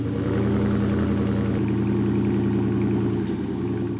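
A 2021 Dodge Charger Scat Pack's 392 (6.4-litre) HEMI V8 idling steadily through its stock 4-inch exhaust tips, fading out near the end.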